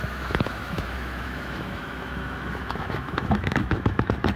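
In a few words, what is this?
handling noise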